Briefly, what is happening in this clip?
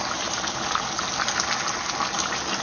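Braised chicken with potatoes and carrots bubbling in its sauce in a frying pan on a gas burner.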